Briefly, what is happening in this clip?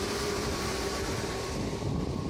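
Meitetsu red electric train, a limited express, running past on the adjacent track: the rush of wheels on rail grows louder with a steady motor whine over it.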